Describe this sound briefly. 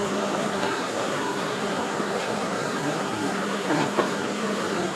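Commuter electric train running, heard from inside the carriage: a steady rumble with several held humming tones.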